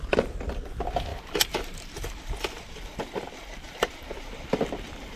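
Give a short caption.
Water lapping and gurgling against a small fishing boat's hull, with scattered sharp knocks and clicks.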